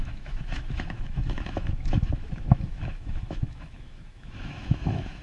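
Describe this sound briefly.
A landing net being worked through a river current to scoop a snagged lure off the bottom: water swishing and splashing around the net and its handle, with scattered knocks and clicks.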